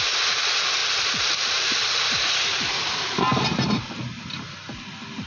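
Slightly frozen broth hitting a hot cast-iron pan of frying cabbage, hissing and sizzling loudly as it flashes to steam. About three and a half seconds in the hiss drops sharply to a much quieter simmer.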